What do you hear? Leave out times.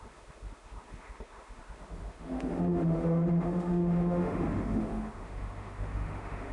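Low, drawn-out tones with overtones sound over a low rumbling noise.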